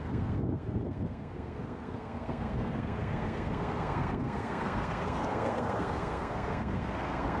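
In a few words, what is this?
road traffic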